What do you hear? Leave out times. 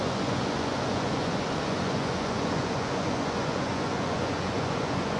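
Ocean surf washing onto a sandy beach: a steady, even rush of breaking waves.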